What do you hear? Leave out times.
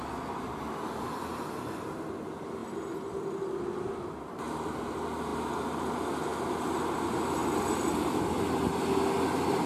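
Nissan Diesel Big Thumb semi-trailer truck's diesel engine pulling away and running under load, with tyre and road noise.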